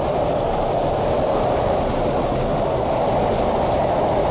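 MTR C-Train electric multiple unit running between stations, heard from inside the passenger car: a steady rolling rumble of wheels and running gear with a constant mid-pitched roar in it.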